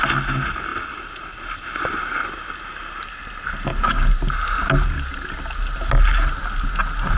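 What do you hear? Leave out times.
Underwater sound heard through a camera housing during a spearfishing dive: a steady hum with low rumble and scattered sharp clicks and knocks.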